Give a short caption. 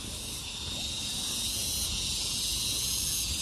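A chorus of insects in the trees.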